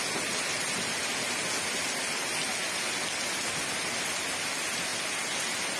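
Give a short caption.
Heavy rain falling steadily, with two rolls of thunder.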